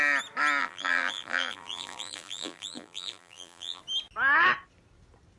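A mallard hen quacking about five times in quick succession, followed by a rapid run of high, thin duckling peeps. About four and a half seconds in there is a single loud, harsh squawk from a blue-and-gold macaw.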